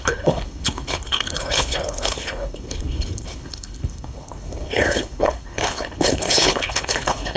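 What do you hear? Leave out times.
Close-up eating sounds: a person slurping and chewing khanom jeen rice noodles with fresh greens, with many irregular crunching and wet mouth clicks.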